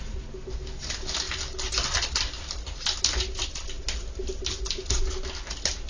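Stack of baseball cards being handled by gloved hands: cards slid, flicked and tapped together in a run of light, quick clicks and rustles. A faint steady hum runs underneath.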